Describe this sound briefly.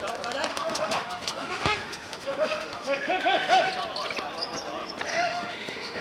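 Football kicked and bouncing on a hard court, sharp thuds scattered through, amid players' shouts and calls.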